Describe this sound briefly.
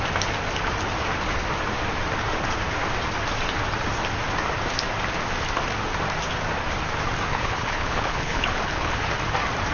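Steady rain: an even hiss with many scattered sharp ticks of individual drops.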